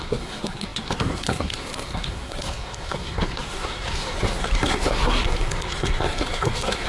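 Hands smearing and patting thick, wet masala paste over a whole large trevally on a metal platter: soft, irregular wet pats and small clicks.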